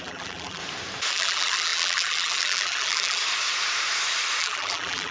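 Loud hiss of pressurised gas being released at a natural gas compressor station. It starts abruptly about half a second in and eases off about four seconds later, over the station's steady background noise.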